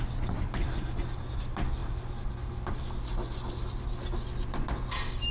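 Chalk writing on a blackboard: faint, irregular taps and scratches of the chalk strokes over a steady low room hum.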